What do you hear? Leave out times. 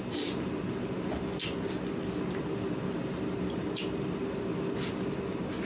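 Mouth sounds of a man eating fried tilapia with his fingers: wet chewing with a few short smacks and clicks scattered through.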